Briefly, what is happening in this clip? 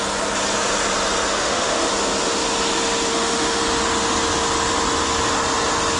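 Craftsman 1700-PSI electric pressure washer running, its motor and pump giving a steady hum under the loud hiss of the water jet as it blasts dirt out of the edges and crevices of a car's bodywork.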